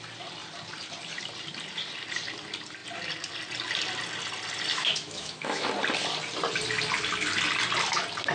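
Water running from a tap, growing louder about five seconds in, with a few sharp knocks.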